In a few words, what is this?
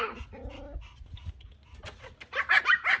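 dog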